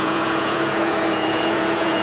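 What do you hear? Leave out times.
Forage harvester running under load, chopping standing corn and blowing silage into a silage truck, mixed with the truck's diesel engine: a steady, loud machine drone.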